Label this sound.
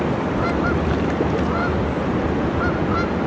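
goose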